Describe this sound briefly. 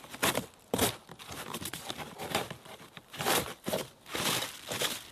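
A cardboard shipping box being cut and torn open by hand, its flaps ripping, with plastic bubble wrap crinkling as it is pulled out: a run of irregular ripping and crinkling noises.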